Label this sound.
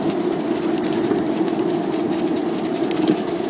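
skateboard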